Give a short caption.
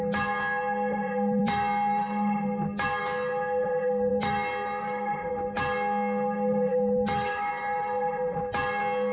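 A ring of six church bells, tenor 9 cwt in A♭, rung full circle on wheels and heard close up inside the bell chamber. Strikes follow one another at an even, steady pace, each ringing on into the next so the tones overlap.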